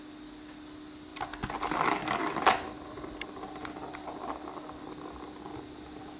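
Plastic ball rattling as it rolls around the plastic track of a cat's circular track toy, a dense run of clicks lasting about a second and a half that ends in one sharp click. Lighter scattered taps and clicks follow as the kitten paws at the toy.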